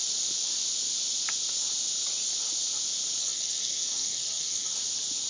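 Steady, shrill chorus of insects in the woods: an unbroken high-pitched buzzing hiss with no pauses or rhythm.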